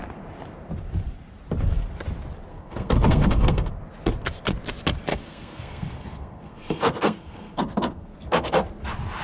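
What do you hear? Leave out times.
Hands handling a 2001 Citroën Berlingo's interior trim: knocks, clicks and rubbing on the plastic panels, the fabric headrest, the roof lining and the seat.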